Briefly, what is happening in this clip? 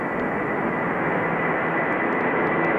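Boeing 747's four jet engines running, a broad roar growing steadily louder as the aircraft comes closer.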